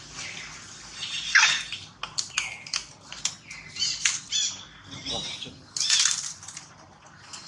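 An irregular run of short, high-pitched animal chirps and squeaks, with one loud sharp cry about a second in, over crackling and rustling of dry fallen leaves.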